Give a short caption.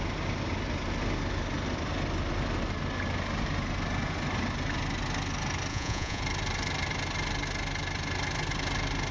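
Hadley Puffy air horn compressor running steadily as it pumps the horn tank up to about 140 psi, with a low hum underneath.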